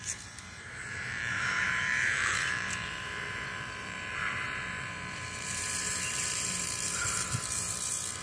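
Electric hair clippers running with a steady buzz as they trim a cat's fur, louder for a stretch about half a second in.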